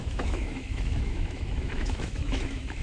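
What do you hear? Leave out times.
Mountain bike riding down a dirt trail: a steady wind rumble on the microphone over tyre noise on dirt, with scattered clicks and rattles from the bike.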